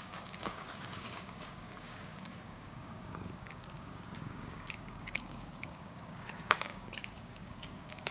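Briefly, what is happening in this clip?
A cat chewing and crunching food: irregular small crunches and clicks.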